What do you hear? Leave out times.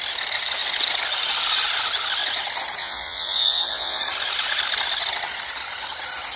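Small RC drift car running.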